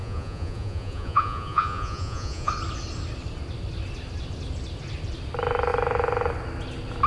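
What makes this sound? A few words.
turkey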